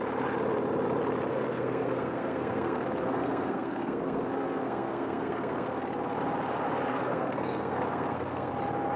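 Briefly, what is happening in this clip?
A steady engine drone running without a break.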